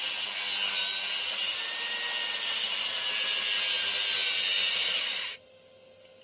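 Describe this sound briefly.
Parkside PMNF 1500 A1 wall chaser with twin diamond blades: the motor spins up to a steady whine.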